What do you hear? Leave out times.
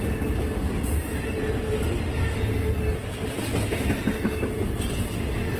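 Double-stack intermodal freight cars rolling steadily past at close range: a continuous heavy rumble of steel wheels on rail, with clicking over rail joints and intermittent high wheel squeal.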